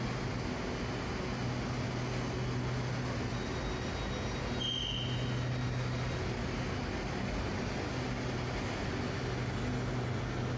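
SRT Red Line electric commuter train pulling out of an elevated station, a steady low hum with even rail and running noise. A brief high-pitched beep sounds about four and a half seconds in.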